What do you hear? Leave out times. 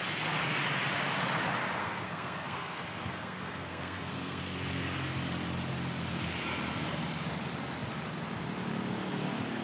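Steady rain falling on pavement and road, with vehicles passing on the wet road.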